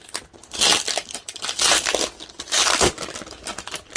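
Large paper sheets rustling and crinkling as they are handled, in a few short bursts, the loudest about a second in and about three seconds in.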